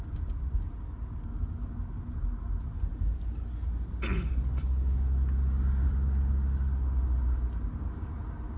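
Car cabin road noise while riding in a moving car: a steady low rumble of tyres and engine, with a brief falling whoosh just before halfway.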